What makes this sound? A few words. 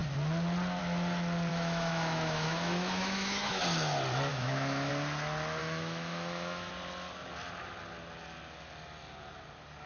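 race car engine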